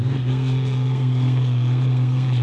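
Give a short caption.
New Holland 8970 tractor's diesel engine working hard under full load as it pulls a weight sled, black smoke from the stack. A loud, steady note that sags slowly.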